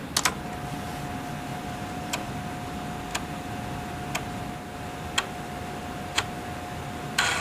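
Laptop 3.5-inch floppy drive formatting a 720K diskette. A keypress comes a little under half a second in, then a steady whine from the spinning drive and a sharp click about once a second as the head steps from track to track. A short buzzing burst near the end comes as the format completes.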